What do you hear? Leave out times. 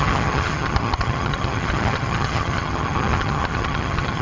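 Zip line trolley running fast along its steel cable, a steady whirring whine held at one pitch, with wind buffeting the camera's microphone in an uneven low rumble.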